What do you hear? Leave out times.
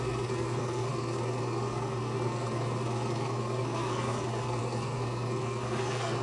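Film projector running steadily, its motor hum and rapid shutter clatter unchanging throughout.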